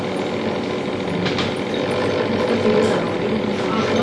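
A steady mechanical hum, like a small motor running continuously.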